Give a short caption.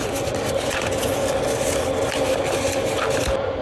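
A paper coffee bag rustling and crinkling, and coffee beans rattling as they go into the bean hopper of a Panasonic NC-A57 coffee maker.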